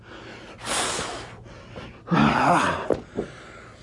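A man breathing hard through push-ups: a heavy, noisy exhale about a second in, then a strained, voiced gasp about halfway through, followed by a brief click.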